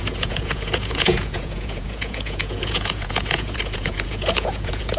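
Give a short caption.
Guinea pigs chewing and tearing at a lettuce leaf: a quiet, continuous run of small crisp crunches and clicks.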